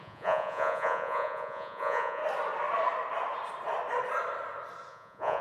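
A dog vocalising in long, drawn-out whines with a wavering pitch, a sharp click right at the start.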